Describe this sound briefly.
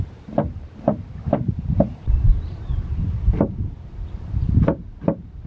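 A blade chopping on wood, about nine sharp strikes at an uneven pace, some in quick runs and some with pauses between them.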